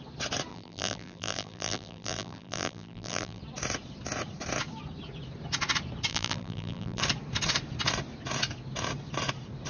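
Stick (arc) welding in short bursts: the arc crackles for a fraction of a second at a time, about two to three times a second with uneven pauses, as weld is built up inside the bore of a metal housing. A low steady hum runs underneath.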